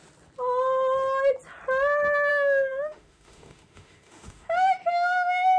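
A woman singing three long held notes, the second slightly higher than the first and the third higher still.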